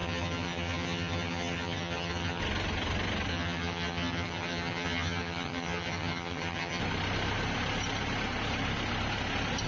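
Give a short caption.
Tractor diesel engine, most likely the Powertrac Euro 50's, running steadily with an even throb under load while towing a stuck tractor out of mud.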